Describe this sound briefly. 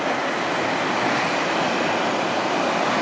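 Surf breaking and washing up a sandy beach in strong wind, with wind buffeting the microphone.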